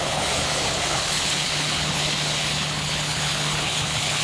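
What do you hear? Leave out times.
Steam hissing steadily from a PKP TKp (Śląsk) 0-8-0T steam tank locomotive standing in steam.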